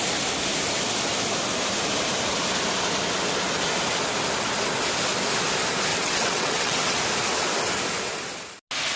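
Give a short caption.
Small garden waterfalls spilling over rock ledges into a pool: a steady rush of falling, splashing water.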